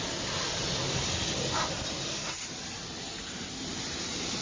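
Self-serve car wash pressure wand spraying a jet of water onto a car's engine bay around the radiator. A steady hiss of spray that dips briefly a little past halfway.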